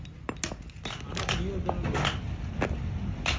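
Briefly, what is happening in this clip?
Hand hammer blows on steel, striking a punch into a metal plate, sharp irregular clangs.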